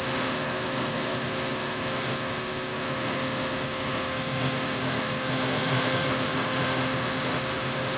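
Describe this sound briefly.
Homemade gas-turbine jet engine built from a turbocharger, running loud and steady: a rushing roar with a high turbine whine.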